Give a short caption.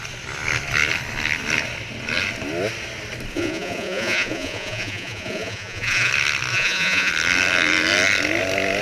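Dirt bike engine heard from the bike's onboard camera, its pitch climbing and dropping again and again as the rider works the throttle and changes gear on a motocross track.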